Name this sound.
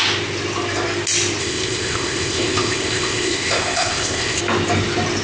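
scissors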